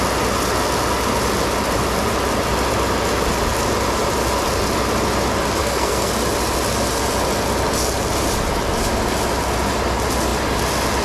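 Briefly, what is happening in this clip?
Stone slinger truck running, its conveyor flinging 3/4-inch crushed stone onto a trail ramp. It makes a steady machine noise with a constant whine through it.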